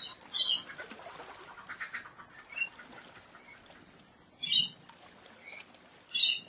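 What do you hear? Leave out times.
Australian bush birds calling at dawn.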